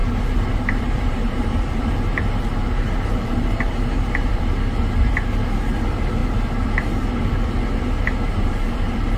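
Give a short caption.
Steady low rumble inside a car cabin, with about a dozen short high blips at uneven intervals from the infotainment touchscreen as menu items are tapped.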